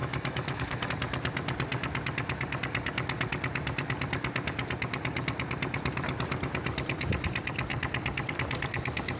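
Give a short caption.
Boat engine running steadily with a fast, even beat.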